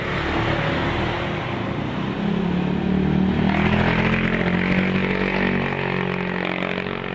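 Motor scooter passing close by: its engine grows louder, is loudest about three and a half to four and a half seconds in, then fades as it moves off.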